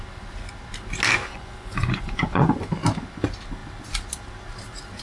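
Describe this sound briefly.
Handling noise on a workbench: scattered clicks and light metallic clinks and rattles.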